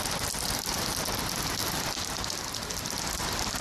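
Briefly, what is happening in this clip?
Steady rain falling, a dense patter of fine drops.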